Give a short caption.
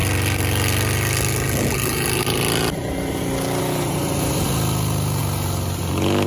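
VW Beetle baja bug's air-cooled flat-four engine revving as the car is driven hard, its pitch rising and falling with the throttle.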